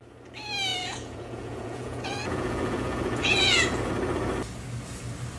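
Domestic cat meowing three times, over a steady low hum.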